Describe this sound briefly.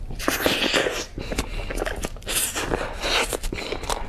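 Close-miked biting and chewing of a thick layered pastry cake with a creamy filling: crunchy bites and chewing clicks throughout, with several louder bites.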